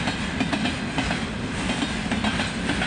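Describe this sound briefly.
Container wagons of a freight train rolling past at speed: a steady, loud noise of steel wheels on the rails, with wheels clacking over the rail joints.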